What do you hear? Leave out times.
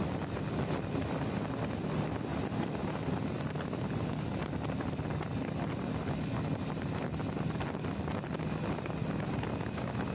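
Motorcycle on the move: steady wind rushing over the microphone, with the engine's even hum underneath.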